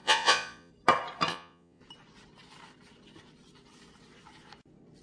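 An open tuna can and its lid clinking sharply, about five times in the first two seconds, as the can is drained. This is followed by soft, scratchy rustling of a paper towel squeezing the tuna in a glass bowl.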